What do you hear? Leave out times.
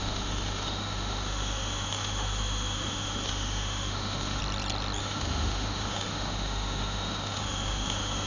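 A steady low electrical hum.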